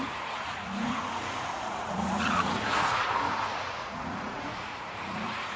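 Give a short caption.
Ford Crown Victoria Police Interceptor's 4.6-litre V8 revving up and down as the rear tyres spin and slide on wet pavement through continuous donuts.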